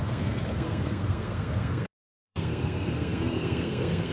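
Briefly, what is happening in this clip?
Steady outdoor background rumble and hiss with a low engine-like hum.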